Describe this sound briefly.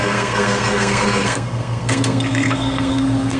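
Epson L1300 inkjet printer running with a steady mechanical hum.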